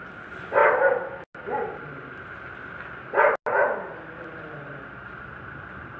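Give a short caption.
A dog barking repeatedly, about a dozen short barks at irregular gaps, over a steady background hum.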